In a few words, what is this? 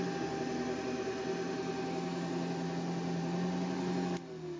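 vacuum cleaner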